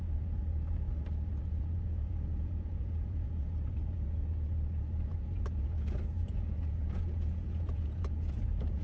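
Steady low rumble of road and engine noise heard inside a moving Hyundai Starex camper van, with a few faint ticks in the second half.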